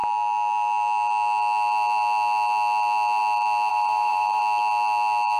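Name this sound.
emergency alert tone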